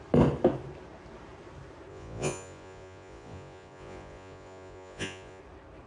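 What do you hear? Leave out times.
Tableware sounds on a wooden table.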